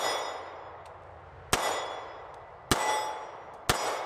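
Star BM9 9mm pistol firing four shots, about a second apart, each crack trailing off in a ringing echo.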